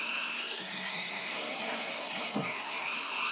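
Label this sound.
toy motorcycle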